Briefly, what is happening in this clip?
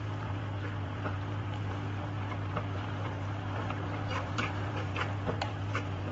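Metal fork mashing tomatoes and onions in a non-stick frying pan, with irregular light clicks and taps where the fork strikes the pan. A steady low hum runs underneath.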